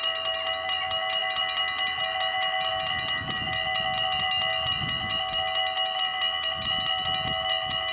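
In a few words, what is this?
crossing bell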